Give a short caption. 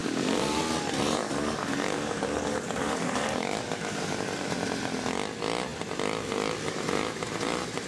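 Several vintage snowmobiles racing, their two-stroke engines revving up and easing off over and over, with a few engine notes overlapping.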